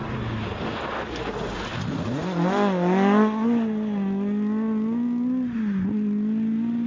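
Ford Escort rally car on a loose gravel stage, its engine running steady over gravel noise as it approaches. About two seconds in the revs rise sharply as it accelerates past, then hold high and steady with small wobbles. The sound cuts off suddenly near the end.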